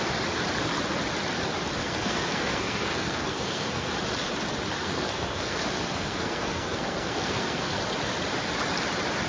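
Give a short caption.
Fast, muddy floodwater rushing and churning down a desert river wash in a monsoon flash flood, a steady rush of turbulent water.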